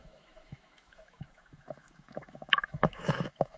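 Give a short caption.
Water splashing and gurgling around a camera at the lake surface as a spearfisher dives under.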